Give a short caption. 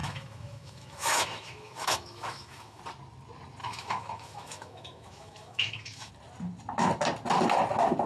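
Rustling and clatter of trash and recyclables being handled.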